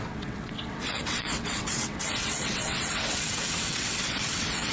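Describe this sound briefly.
Aerosol can of copper gasket sealant (Permatex Copper Spray-A-Gasket) spraying onto a metal head gasket, coating it with sealant.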